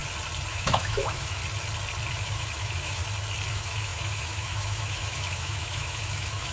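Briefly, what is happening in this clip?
Bathroom tap running steadily into a sink.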